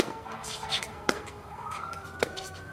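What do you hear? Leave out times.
Pickleball rally.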